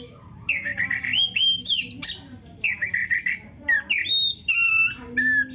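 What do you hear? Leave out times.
Oriental magpie-robin (kacer) singing loudly: a fast, varied run of short whistled phrases, rising and falling sweeps and chattering notes with brief pauses between them, packed with imitated phrases of other birds.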